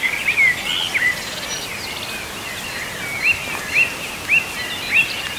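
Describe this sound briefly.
Birds singing in the background: many short, irregular chirps and trills, over a faint steady outdoor hum.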